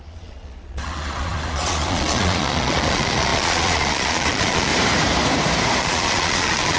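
Electric multiple-unit trains, one of them a Class 455, passing close at speed. The rush of wheels on rail jumps up about half a second in, holds loud and steady, and eases off near the end.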